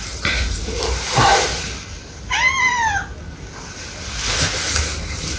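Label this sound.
cat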